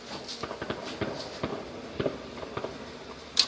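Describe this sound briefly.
Distant fireworks display: a continual irregular run of small pops and crackles.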